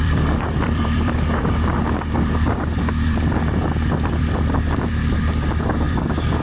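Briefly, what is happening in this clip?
Steady drone of a moving vehicle's engine and road noise, with wind rushing over the microphone.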